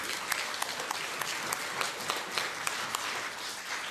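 Audience applauding: many hands clapping together in a dense patter, with single sharp claps standing out.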